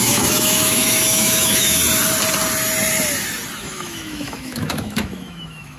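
Vacuum cleaner sucking dust out of an opened cord housing through a corrugated hose, starting abruptly with a steady whine and rushing air. About two and a half seconds in it is switched off, and the motor winds down with a falling whine.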